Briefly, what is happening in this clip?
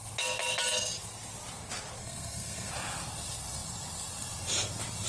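Onions sizzling in oil in a cast-iron Dutch oven.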